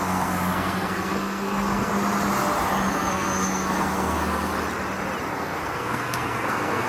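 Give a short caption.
A car driving along a road: steady engine hum and tyre noise that swell and ease slightly without stopping.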